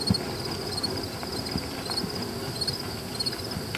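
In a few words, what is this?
horse hooves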